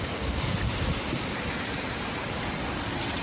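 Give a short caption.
Heavy rain falling in a steady, even hiss on a street and parked cars.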